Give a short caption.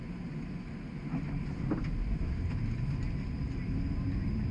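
Streetcar running on its rails.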